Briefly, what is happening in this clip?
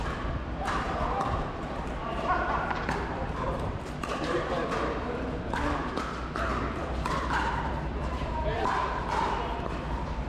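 Pickleball paddles striking the plastic ball, heard as sharp pops scattered irregularly through play, over background chatter of voices.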